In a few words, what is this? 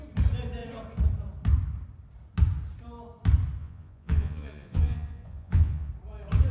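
basketball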